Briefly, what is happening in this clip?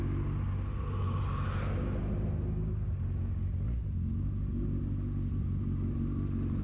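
Honda CB1000R's inline-four engine heard from the rider's seat while riding.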